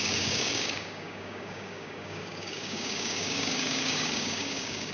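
Juki industrial sewing machine running in spurts as cloth is fed through, running a second row of stitching over the salwar's pleated waist to strengthen it. It runs fast for about the first second, slows, then speeds up again in the second half.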